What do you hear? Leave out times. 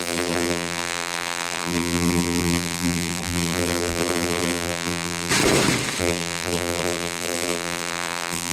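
Pyro+Papel firework cake firing: a dense run of rapid shots and crackling bursts.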